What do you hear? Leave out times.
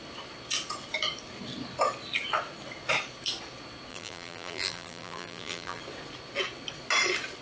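A fork and spoon clinking and scraping against a plate in scattered, irregular clicks as food is cut and scooped up.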